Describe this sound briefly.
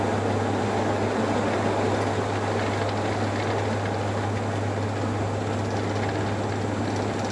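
DHC-8-Q400 turboprop engines and propellers heard from inside the cabin as the plane taxis.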